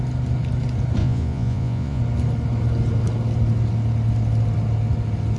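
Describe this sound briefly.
Kubota tractor's diesel engine running steadily.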